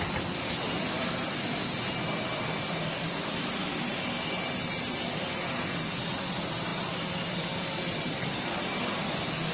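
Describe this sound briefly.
Steady factory machinery noise of an ABS plastic pelletizing line running.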